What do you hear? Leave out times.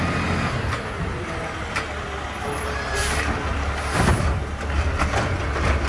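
McNeilus automated side-loader garbage truck working curbside bins: its diesel engine runs steadily and rises and falls in pitch several times, with sharp bangs scattered throughout as bins are handled and dumped. There are also air brake hisses.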